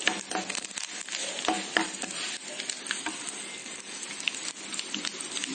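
Hot oil sizzling and crackling in a pan as a tadka of mustard seeds, curry leaves and dried red chillies fries with turmeric, stirred with a slotted metal spoon. The crackle is dense, with many sharp pops throughout.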